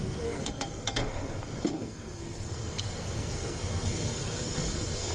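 Kitchen background: a steady hum with a few sharp knocks and clinks of kitchenware, the loudest about one and a half seconds in.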